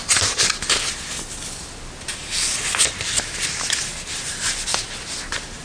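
Paper sticky-note pads handled close up: pages flicked and riffled, with sharp paper snaps and light rustling, the loudest snap about three seconds in.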